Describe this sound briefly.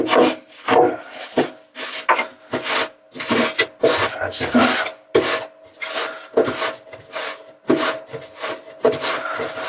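Short, irregular rubbing and scraping strokes as a Trudesign composite seacock is screwed by hand onto its through-hull fitting, plastic threads and parts grating against each other.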